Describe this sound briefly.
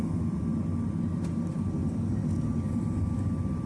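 Boeing 737-900ER's CFM56-7B jet engines heard inside the cabin.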